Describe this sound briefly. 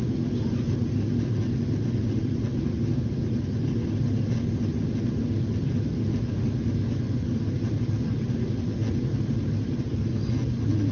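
Boeing 767-400 cabin noise heard from a window seat over the wing during descent: a steady roar of engines and airflow.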